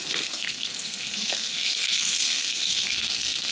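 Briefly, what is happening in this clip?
Fish pieces frying in oil in a Trangia 27 cookset pan over its alcohol burner.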